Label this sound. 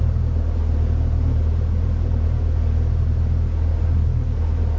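boat motor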